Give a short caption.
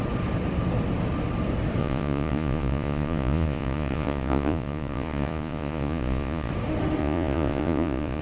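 Passenger train running along the track: a steady rumble of wheels on rails, with scattered clicks over the rail joints.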